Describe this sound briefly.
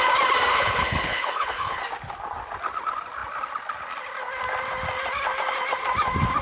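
Radio-controlled hydroplane boat's motor whining at speed as the boat laps.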